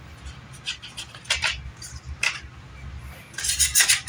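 Hand tools being picked up and set down on a workbench: scattered light clicks and clatters, with a busier cluster near the end.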